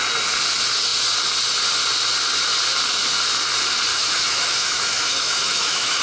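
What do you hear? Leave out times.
Dental handpiece with a bur running against an exposed tooth root, preparing a root-resorption defect.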